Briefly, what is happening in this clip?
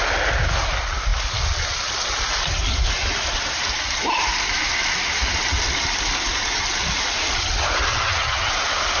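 Steady hiss of water spraying from a garden hose onto a raised vegetable bed, with wind buffeting the microphone in low gusts.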